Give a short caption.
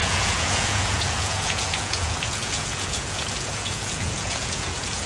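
Steady rain falling on garden trees and foliage: a continuous hiss with many separate drop hits.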